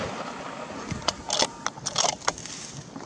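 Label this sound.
gunshot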